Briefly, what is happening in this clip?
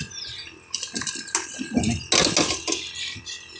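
Light clicking of a fishing reel being wound in, with faint birds chirping.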